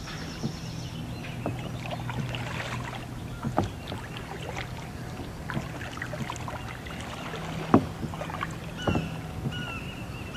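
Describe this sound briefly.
Sit-on-top plastic kayak on the water: scattered knocks against the hull and light water sounds over a steady low hum.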